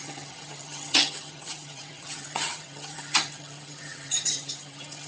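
Steel spoon stirring and knocking against a pan of roasted water chestnut flour in ghee: several sharp clinks, the loudest about half a second in, and a pair of ringing metallic clinks a little past three and a half seconds in. A steady low hum runs underneath.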